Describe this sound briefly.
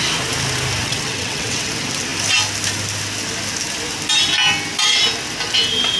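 Noodles sizzling on a large flat iron griddle as a slotted metal spatula tosses and spreads them.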